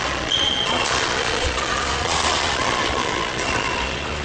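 Badminton rally: rackets striking the shuttlecock with sharp hits a little over a second apart, between them sneakers squeaking on the court floor and footfalls, with a louder sound near the end.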